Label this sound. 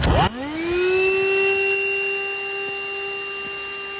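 car vacuum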